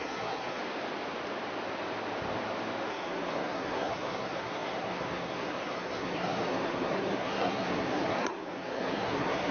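Strong wind blowing steadily, an even rushing noise with no letup. A single sharp click near the end.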